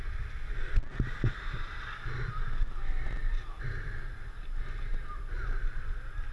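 Inline skate wheels rolling on asphalt, a steady rumble with wind buffeting the microphone, and a few short knocks about half a second in.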